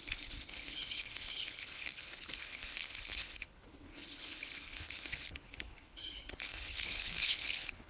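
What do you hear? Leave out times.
Fishing reel being cranked to retrieve line: a fast, fine whirring of the reel's gears in several stretches of winding with short pauses between them.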